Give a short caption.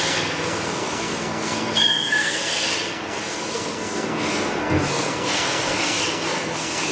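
Pneumatic hay packaging press running: a steady mechanical noise with many short hisses of air, one after another, over a faint steady hum.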